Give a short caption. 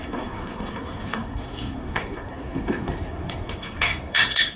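Filtered water trickling and dripping from a deionising (DI) water filter's outlet tube into a plastic cup, with scattered clicks.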